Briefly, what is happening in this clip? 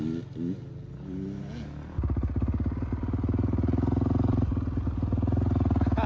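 Motocross bike engines revving hard.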